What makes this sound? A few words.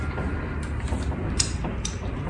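fork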